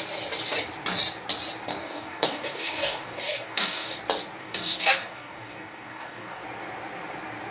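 A metal slotted spoon scraping and clinking against a black wok while stirring a thin sauce, in quick irregular strokes. The stirring stops about four and a half seconds in, leaving a steady low hiss.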